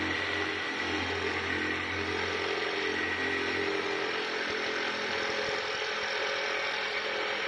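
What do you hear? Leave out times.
Corded electric jigsaw running steadily, its reciprocating blade cutting through a plywood sheet.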